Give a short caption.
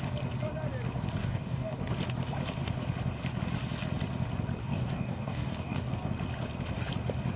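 A boat's motor running steadily, a constant low drone with no change in speed.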